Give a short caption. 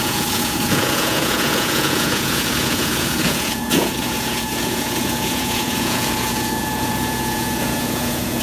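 A fire apparatus engine running steadily at pump speed, a constant hum, under a continuous rushing noise of fire hose streams spraying onto burning big rigs.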